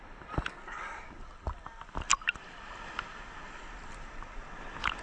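Sea water sloshing and lapping close around a camera held at the waterline, with several short, sharp splashes.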